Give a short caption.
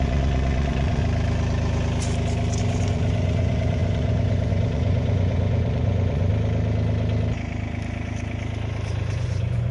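Diesel engine of a 2004 Case CX36 mini excavator idling steadily.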